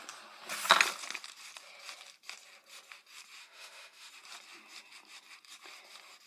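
Rapid back-and-forth scratching on a mail package as a name is scribbled out with a pen, with a louder scrape about half a second in.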